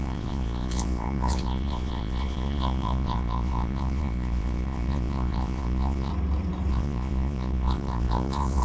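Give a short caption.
Sailboat's inboard engine running steadily under way, with cooling water splashing from the wet exhaust outlet at the stern.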